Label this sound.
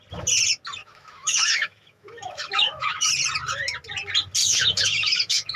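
budgerigar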